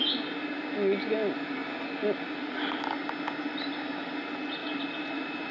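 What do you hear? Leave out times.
South West Trains Class 450 Desiro electric multiple unit pulling out of the station: a steady electrical hum.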